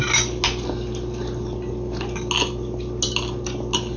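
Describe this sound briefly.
Eating sounds at a table: scattered clicks and light clinks of food being picked from a plate, with mouth sounds of chewing, over a steady low hum. A few brief low murmurs come through.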